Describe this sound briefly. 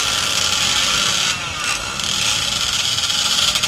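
Motorcycle engines running amid the chatter of a crowd of spectators.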